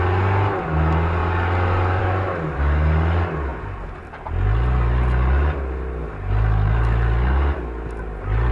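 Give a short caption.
Off-road 4x4's engine running.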